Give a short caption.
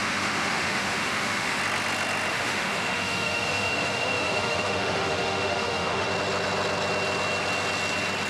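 Toyota Landcruiser turbo diesel engine in a Galion grader idling steadily.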